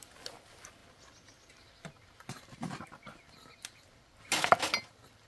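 Drinking glasses being hand-washed in a metal tray: faint scattered clinks and rubbing sounds, with a louder clatter of glass about four and a half seconds in.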